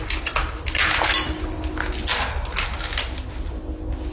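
Irregular crunches, rustles and sharp clicks of someone stepping over dry leaves and rubble.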